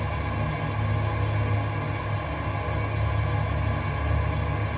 Kavarskas, Lithuania, dam bridge drone
contact microphones on a dam bridge